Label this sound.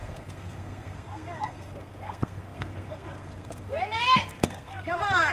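shouting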